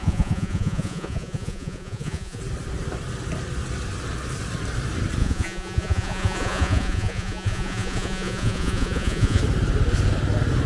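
Motorbike engine running close by, getting louder toward the end as it passes, with a rising rev about halfway through.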